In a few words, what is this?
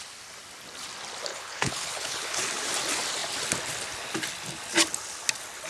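waves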